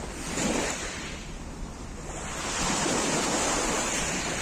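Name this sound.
sea waves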